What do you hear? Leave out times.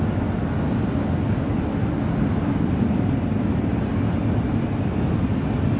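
A car ferry's engines and deck machinery running with a steady low drone as the ship pulls away from the pier.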